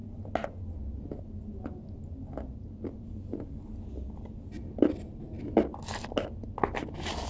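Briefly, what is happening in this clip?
A person chewing and crunching dry clay.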